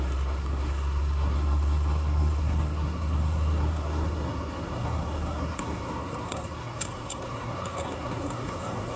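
Machine spindle running at 210 RPM, turning a left-hand drill bit in a broken bolt so that it catches and backs the bolt out: a steady mechanical hum. A low drone drops away about five and a half seconds in, and a few sharp ticks follow.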